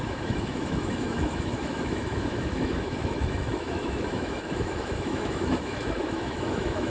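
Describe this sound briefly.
Punjab Mail express coach running at speed, heard from its open door: a steady rumble of wheels on rail.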